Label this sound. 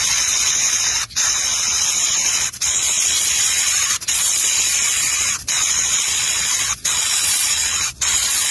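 baby bird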